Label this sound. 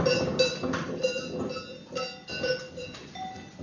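animal bell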